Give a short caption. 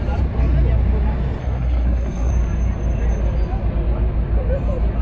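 City tour bus on the move: a steady low rumble of engine and road noise, with indistinct voices of people around and two brief faint high whines.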